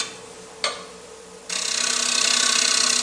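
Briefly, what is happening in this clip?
A bottom feeder bowl tool cutting the inside of a basswood bowl turning on a lathe, peeling off shavings with a rough, steady rasping hiss.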